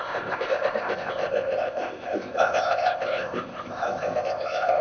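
People chuckling and laughing, with a faint steady hum underneath.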